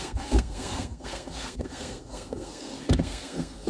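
Cleaning wipe rubbing over a car's plastic dashboard, with two soft knocks, one about half a second in and one about three seconds in.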